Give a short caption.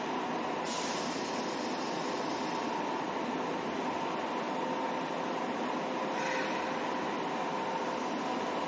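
Nagoya subway Tsurumai Line train running, a loud steady rumble with the electric motor's whine.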